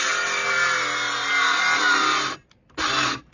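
Power drill driving a screw into wood, running for about three seconds with its pitch sagging under load, then two short bursts of the trigger.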